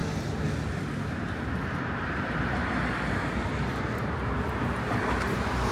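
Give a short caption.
Steady city street traffic noise.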